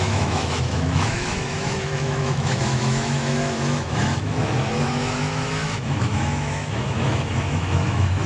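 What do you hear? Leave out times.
Monster truck engine revving hard, its pitch climbing and falling again several times as the truck spins circles in the dirt.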